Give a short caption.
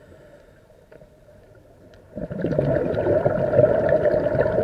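A scuba diver's exhaled bubbles from the regulator, a gurgling rush heard underwater.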